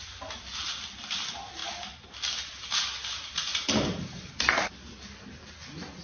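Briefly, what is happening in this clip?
A 3x3 speed cube being turned fast in the hands: a quick, uneven clatter of plastic clicks.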